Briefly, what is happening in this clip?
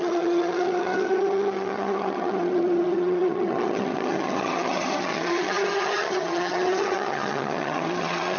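Sports-racing cars' engines running loud as several cars pass one after another, their notes rising and dropping as they brake and accelerate.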